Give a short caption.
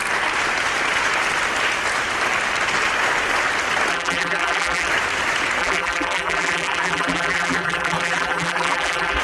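Audience applauding.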